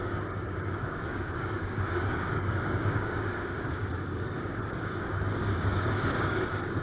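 Steady rushing wind noise from airflow over the microphone of a camera on a flying paraglider's harness.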